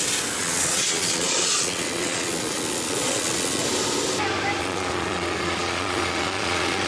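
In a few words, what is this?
fire hose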